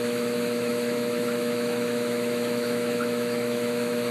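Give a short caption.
Steady hum of reef-aquarium pumps, with an even hiss of moving water over it.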